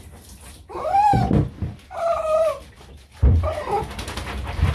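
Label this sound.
dog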